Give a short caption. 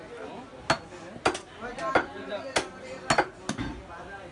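Heavy butcher's cleaver chopping goat meat on a wooden stump chopping block.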